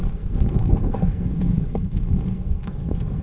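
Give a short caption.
Wind buffeting the microphone of a camera mounted on a moving bicycle, a heavy, fluctuating rumble, with many small clicks and rattles as the bike rolls over rough concrete.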